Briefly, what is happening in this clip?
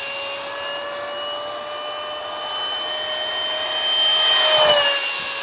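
Detrum 70 mm electric ducted fan on a foam bat-wing RC jet, a steady high whine passing overhead again and again.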